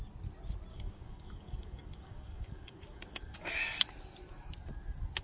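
A plastic water bottle is handled after a drink, giving a brief crinkle and a sharp click a little past halfway. Under it is a low, uneven rumble and scattered small clicks.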